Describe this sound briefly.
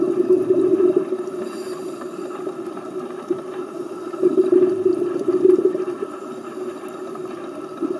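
Scuba diver breathing through a regulator underwater.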